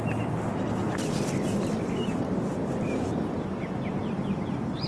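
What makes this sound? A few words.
disc golf basket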